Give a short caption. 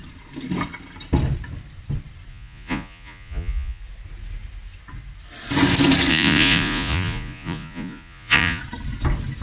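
Water running and splashing into a sharpening sink in two long bursts, with sharp knocks as stones and tools are handled.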